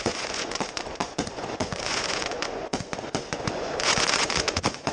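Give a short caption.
Fireworks going off in a dense, uneven string of sharp bangs and crackles, with stretches of hissing from rising shells and sparks.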